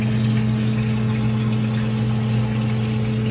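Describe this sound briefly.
Chuck roast searing in hot oil in a skillet, sizzling steadily.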